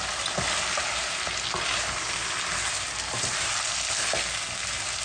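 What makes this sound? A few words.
frying food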